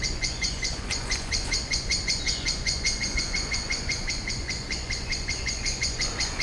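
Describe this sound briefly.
Woodland birds calling.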